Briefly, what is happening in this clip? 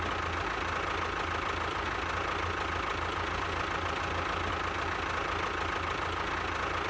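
Tractor engine running steadily with an even chugging beat and a steady higher hum over it.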